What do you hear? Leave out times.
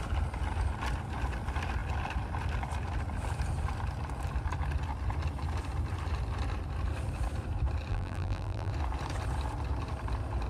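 Large-scale model diesel locomotive and its four wagons rolling slowly along garden-railway track: a steady running rumble of wheels on the rails, broken by frequent irregular clicks as the wheels pass over rail joints.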